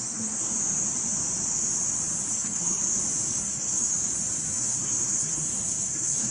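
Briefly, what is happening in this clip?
Steady outdoor background: a constant high-pitched hiss over a low rumble, unchanging throughout, with no distinct events.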